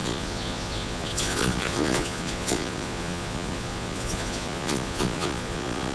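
A quiet background with a short cluster of sharp clicks and taps about a second in, then a few fainter ticks.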